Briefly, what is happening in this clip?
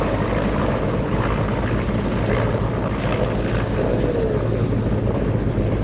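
Military transport helicopters flying past at a distance: a steady whir of rotors and engines that holds at an even level.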